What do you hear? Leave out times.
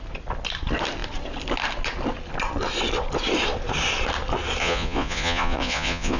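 Crisp fresh leafy greens being torn and crumpled by hand close to the microphone: a steady, irregular run of sharp crackles and snaps.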